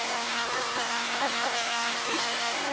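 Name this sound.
wind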